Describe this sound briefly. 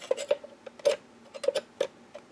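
Metal wrench and screwdriver clinking and tapping against the Darex Drill Doctor 750SP's diamond wheel and plastic housing as the wheel is twisted off its post: scattered sharp clicks.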